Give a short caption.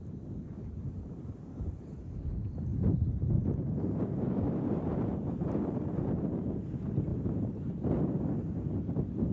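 Strong wind buffeting the microphone on an open boat deck.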